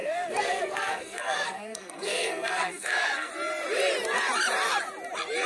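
Crowd of spectators shouting and yelling during a penalty kick, many raised voices overlapping.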